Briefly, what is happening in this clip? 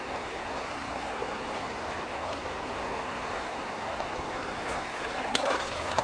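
Creek water running steadily, an even rushing sound.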